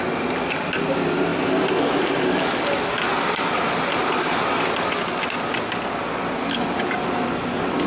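Irregular small clicks and taps of a screwdriver working a screw on the plastic back panel of a wireless microphone receiver, over a low background murmur.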